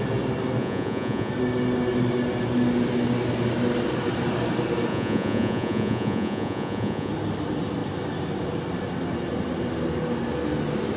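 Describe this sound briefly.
Virgin Pendolino (Class 390) electric train moving along the platform and away: steady wheel-on-rail noise and motor tones over a constant hum.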